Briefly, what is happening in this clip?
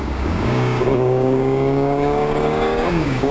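Honda Fireblade's inline-four engine heard from the rider's seat.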